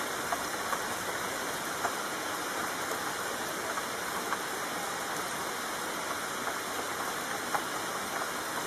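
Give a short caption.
Steady heavy rain falling.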